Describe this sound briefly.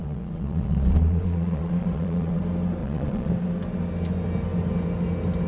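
Bobcat skid steer's engine running, heard from inside the cab as the machine drives with its auger attachment raised.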